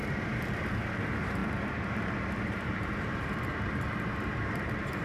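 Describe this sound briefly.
Steady road and engine rumble inside a moving car's cabin, with one short click late on.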